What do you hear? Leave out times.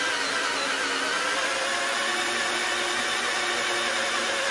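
Brushed motor of a Wesco WS2502K2 12V cordless drill/driver whining steadily as it bores a 1-inch three-point wood bit into timber, without hammer action.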